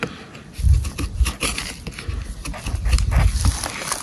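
A knife blade scratching and scraping into the wood of a bench as letters are carved, in short irregular strokes with a few dull knocks.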